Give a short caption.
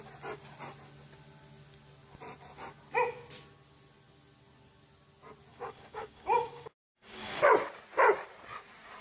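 A black dog barking repeatedly at a DJI quadcopter drone.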